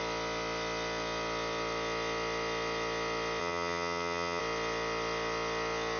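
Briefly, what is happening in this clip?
Air-driven rotor of a Sperry train gyroscope spinning on compressed air.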